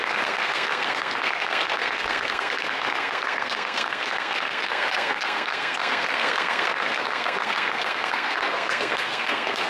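Theater audience applauding steadily: many hands clapping at once in a dense, even patter.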